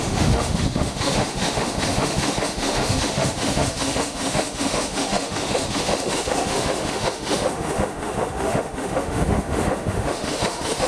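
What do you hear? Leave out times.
Portable steam engine running, its crank and flywheel turning, with a steady rhythmic working sound throughout.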